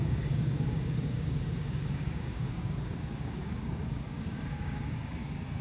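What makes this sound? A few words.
vehicle engine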